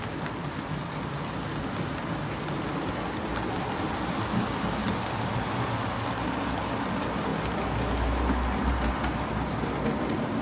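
Model trains running on a model railway layout: a steady rushing rattle of small wheels rolling on track, with faint scattered clicks. It grows a little louder, with a low rumble, about seven and a half seconds in as a train passes close by.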